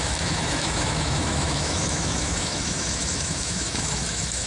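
Chicken wings and a ribeye sizzling on a charcoal smoker's grill grate: a steady hiss with faint scattered crackles.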